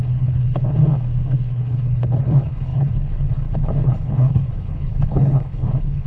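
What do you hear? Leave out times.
Car driving on a wet highway, heard from inside the cabin: a steady engine and road drone with frequent, irregular short knocks and swishes over it.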